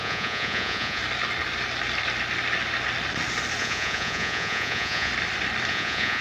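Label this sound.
trickling water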